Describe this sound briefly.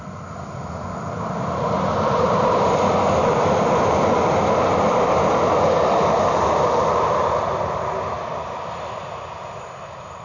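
A train passing by.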